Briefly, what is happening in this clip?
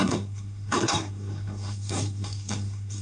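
Plastic covering film on a balsa model glider fuselage crackling and tearing in short bursts as it is peeled off and trimmed with a craft knife.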